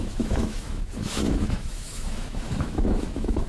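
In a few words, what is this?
fabric rustling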